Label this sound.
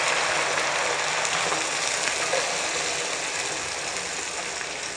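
sizzling pan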